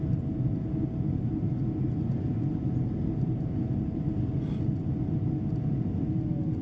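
Steady in-flight cabin noise of a Boeing 777-300ER: the low rush of airflow and its GE90-115B engines, with a thin steady whine that starts sliding down in pitch near the end.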